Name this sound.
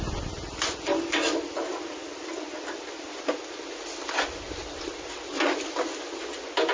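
drill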